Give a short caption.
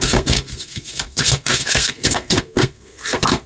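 A deck of reading cards being shuffled by hand.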